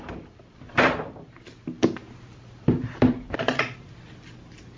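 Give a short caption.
Unboxing handling noises: a paper shopping bag rustling, a laptop box knocked and set down on a table in irregular thunks, and scissors working at the box's plastic wrap.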